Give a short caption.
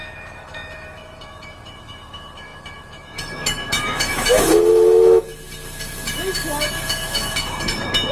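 Narrow-gauge steam locomotive's whistle.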